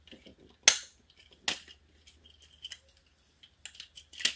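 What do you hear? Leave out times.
Hard plastic Transformers Constructicon figure parts being handled and fitted together: irregular small clicks and snaps.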